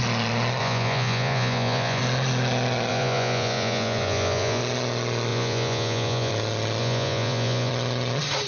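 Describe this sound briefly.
Super Sport class pulling tractor's heavily tuned diesel engine running flat out under load as it drags a weight-transfer sled.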